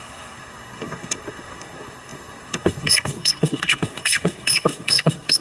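A screwdriver turning the screw that holds the red hot-water handle onto a frost-free hose faucet's valve stem, squeaking. The squeaks come as a run of about a dozen short, high squeaks, roughly three a second, after a couple of seconds of faint clicks.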